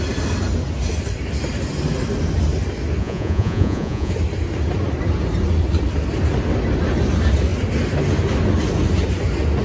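Loaded covered hopper grain cars of a freight train rolling past close by: a steady, loud rumble of steel wheels on the rails, with occasional faint clicks as the wheels cross the rail joints.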